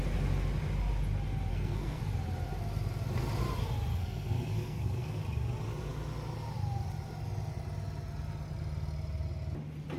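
Freshly rebuilt TVS Jupiter scooter's single-cylinder four-stroke engine running with its silencer fitted, its pitch rising and falling several times, then settling to a steadier hum near the end.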